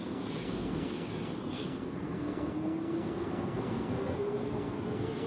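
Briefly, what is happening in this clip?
Keihan 6000-series electric commuter train pulling out and accelerating past.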